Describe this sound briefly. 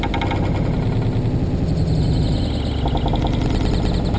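House sparrows at a seed feeder, with the audio slowed down along with the 120 fps footage: a low, murky rumble with faint, drawn-out, deepened chirps and wing flutters, swelling a little now and then.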